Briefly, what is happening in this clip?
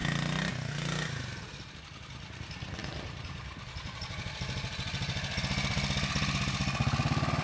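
Vintage trials motorcycle engines running at low revs while ridden through a section, the pitch rising and falling with the throttle.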